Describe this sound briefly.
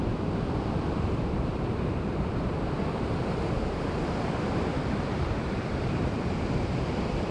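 Ocean surf breaking and washing up a sandy beach, a steady rush of waves, with wind on the microphone.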